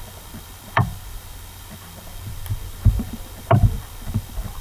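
Two computer mouse-button clicks, about a second in and again near four seconds, over a faint low hum.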